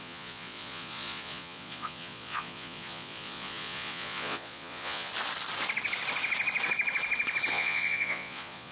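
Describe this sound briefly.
Burger patties sizzling on a grill grate over flaming coals, with the fire crackling.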